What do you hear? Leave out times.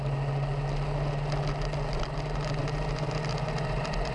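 Racing kart's engine heard on board at speed.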